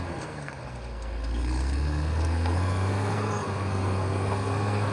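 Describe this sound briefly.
Caterpillar D6R XL bulldozer's diesel engine working under load, its pitch rising and falling several times as it revs up and eases off. A high whine rises and falls with the engine.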